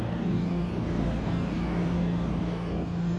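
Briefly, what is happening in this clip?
Charter fishing boat's engines running steadily underway, a constant deep drone, with the rush of wind and churning wake water.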